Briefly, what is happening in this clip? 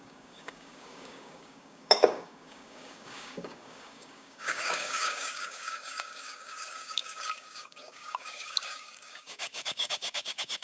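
A lime is rubbed on a fine grater for zest.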